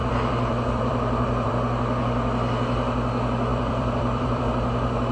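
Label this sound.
hum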